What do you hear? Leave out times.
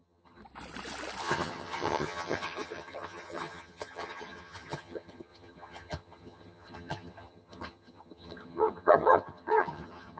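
Dogs splashing and wading through a shallow muddy pond, the water sloshing in several bouts.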